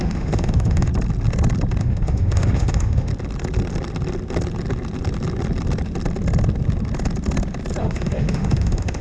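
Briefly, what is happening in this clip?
Wind rushing and buffeting over the microphone of a camera hanging from a parasail rig high above the sea, a steady low rumble that swells and eases. Faint voices come through now and then.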